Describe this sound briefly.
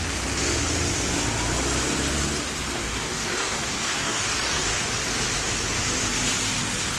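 Steady hiss of traffic on a wet street, tyres on wet asphalt.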